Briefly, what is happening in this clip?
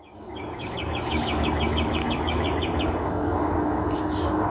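Backyard songbirds calling.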